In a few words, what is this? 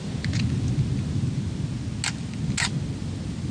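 thunder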